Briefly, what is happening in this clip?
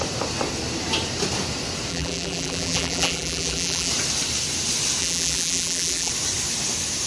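Stir-frying in a wok over a gas wok burner, with the burner and hood running steadily.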